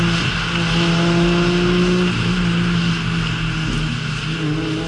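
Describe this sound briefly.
Car engine running at road speed over tyre and road noise.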